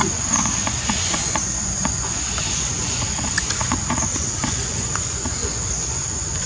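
Forest insects droning steadily at one high pitch, with scattered faint ticks and rustles close by.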